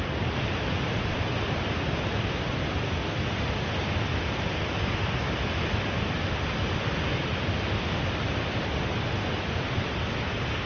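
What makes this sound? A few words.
ocean surf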